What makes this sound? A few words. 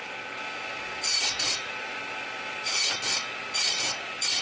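wood filing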